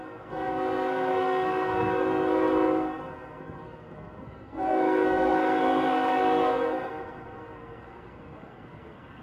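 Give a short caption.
Approaching locomotive's multi-chime air horn sounding a series of blasts.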